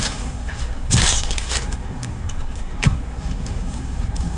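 Foil trading-card pack wrapper crinkling as the cards are slid out of it by gloved hands, with two sharp crackles about a second and three seconds in.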